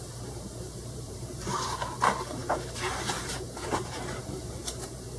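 A paper page of a picture book being turned by hand: a quiet run of rustles and crinkles starting about one and a half seconds in and dying away after about five seconds.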